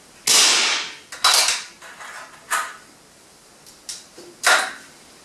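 A PCP air rifle fires with a sharp crack about half a second in, followed by a few quicker clacks and a click, and another loud sharp crack about four and a half seconds in.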